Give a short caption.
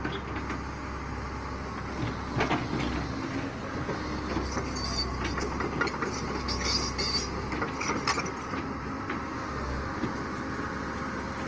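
Komatsu PC130 hydraulic excavator's diesel engine running steadily under working load as the machine digs.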